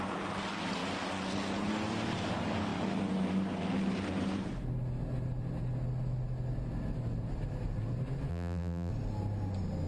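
Race trucks' turbo-diesel engines running hard past the track, then an abrupt switch a little past halfway to onboard sound: a steadier, lower engine drone heard from a truck following two others.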